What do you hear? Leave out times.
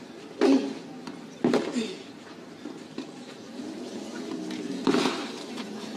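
A tennis ball struck back and forth in a rally on a clay court.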